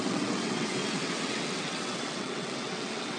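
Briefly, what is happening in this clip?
City bus and traffic on a wet street.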